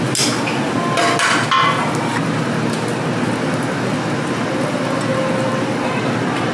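A few sharp metal clacks from steel tongs against a wire rack, about half a second to one and a half seconds in. Under them, a flat-top griddle sizzles steadily.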